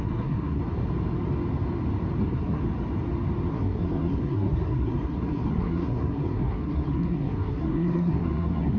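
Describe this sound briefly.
Cabin noise of a Boeing 737-900ER taxiing: its CFM56-7B engines running at taxi power under a steady rumble.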